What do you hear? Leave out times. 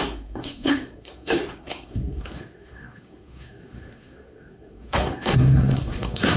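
A large mass of bead-studded slime being squeezed and kneaded by hand, giving irregular wet clicks, crackles and squelches as air pockets pop.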